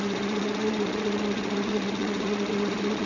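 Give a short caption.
Film projector running: a steady motor hum with a low tone and a higher one above it, unchanging throughout.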